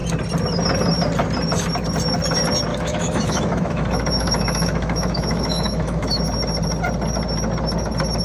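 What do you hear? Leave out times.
An excavator's diesel engine running steadily under load, with many irregular knocks and cracks from the MDE Scorpion S1600 hydraulic grab working demolition material.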